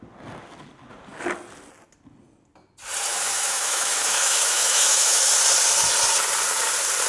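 Beef roast searing in hot oil in a preheated pot: a loud sizzle starts suddenly about two and a half seconds in as the meat goes down and keeps going steadily. Before it, only a few faint handling noises.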